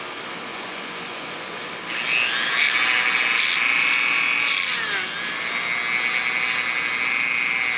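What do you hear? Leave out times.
Dremel rotary tool spinning a brass wire brush inside a Honda XR250 exhaust port, scrubbing out carbon deposits.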